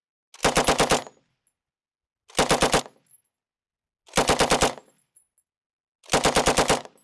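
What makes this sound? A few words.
machine gun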